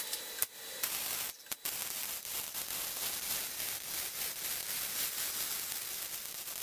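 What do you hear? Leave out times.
Plasma cutter cutting through the steel hitch tongue.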